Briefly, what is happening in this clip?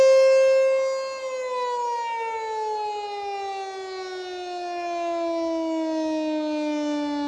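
ASC T-128 rotating outdoor warning siren.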